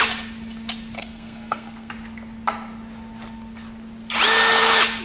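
Cordless drill-driver backing out the screws of a hoverboard's battery clip. One run winds down just after the start, and a second short run of under a second comes near the end, its pitch climbing as it spins up and dropping as it stops. Small handling clicks come in between.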